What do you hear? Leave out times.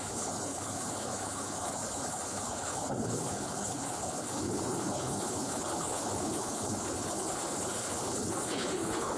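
Narrow-gauge steam tank locomotive standing in steam with a steady hiss while it is turned on a turntable.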